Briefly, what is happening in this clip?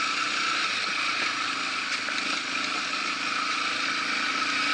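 Yamaha TW200's single-cylinder four-stroke engine running at low trail speed, its revs rising and easing in stretches over a steady hiss.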